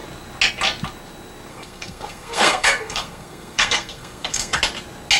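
Sharp metallic clicks of a torque wrench on the cylinder-head nuts of an air-cooled VW Type 1 engine, coming singly and in short groups at uneven intervals as each nut is checked. The nuts are holding their torque.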